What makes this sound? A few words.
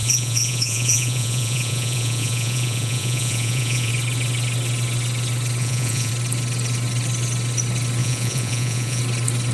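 lathe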